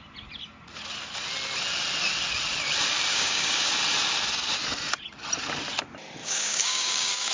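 Cordless drill/driver boring holes through a 3/4-inch oak board. The motor starts about half a second in and runs with a steady whine for about four seconds, then runs twice more after short pauses.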